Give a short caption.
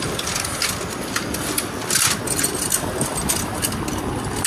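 Wind buffeting the microphone on a high rooftop: a steady rough rumble, broken by scattered short clicks and knocks.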